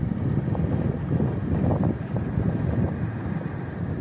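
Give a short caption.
A vehicle driving along an unpaved dirt road, with a steady rumble and wind buffeting the microphone in uneven gusts.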